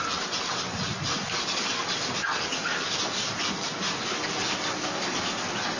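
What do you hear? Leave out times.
A litter of puppies at play: a handful of short, high yips over a steady background of noise.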